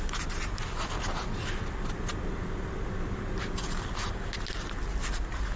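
Steady low rumble of a ship's machinery at sea, with scattered scrapes and sharp clicks from the camera being handled on the move, several close together near the end.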